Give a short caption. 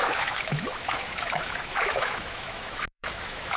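Shallow forest stream trickling steadily over rocks.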